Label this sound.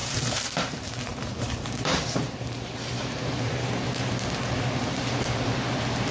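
frying pan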